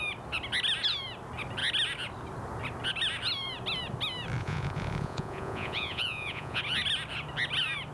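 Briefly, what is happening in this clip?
Cassin's kingbirds calling: repeated bursts of quick, sweeping chatter notes.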